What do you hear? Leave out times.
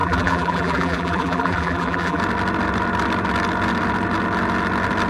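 A vehicle's engine running at a steady speed while cruising along the road, a continuous hum of several even tones.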